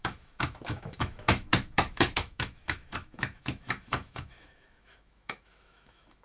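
Hands working in a plastic mixing bowl, making quick, regular taps about five a second that fade away after about four and a half seconds, then a single click.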